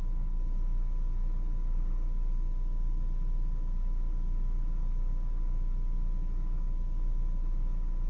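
Steady low rumble with a faint hiss and a thin, constant high tone, unchanging throughout.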